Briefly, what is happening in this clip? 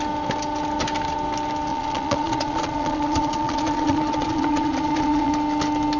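Electric self-compacting waste container running its compaction cycle: a steady hum on two fixed tones, with scattered cracks and clicks as the rubbish inside is pressed.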